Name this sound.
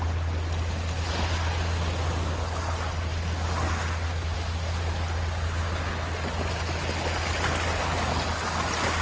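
ocean waves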